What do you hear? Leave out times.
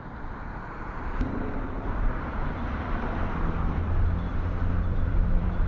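Road traffic.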